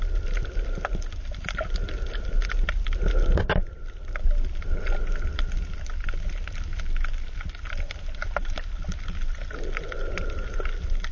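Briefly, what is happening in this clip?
Underwater sound picked up through a GoPro's waterproof housing: a muffled wash of moving water with gurgling.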